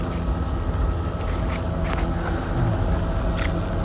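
Helicopter engine and rotor running steadily, a constant whine over a low rumble, heard from on board.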